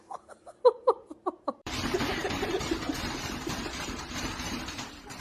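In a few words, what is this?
laughter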